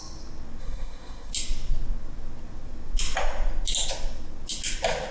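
Computer mouse clicking: about half a dozen short, sharp clicks at irregular intervals while text is selected and copied.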